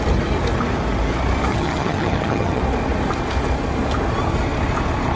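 Steady city-street background noise: a low traffic rumble with faint scattered sounds from passers-by.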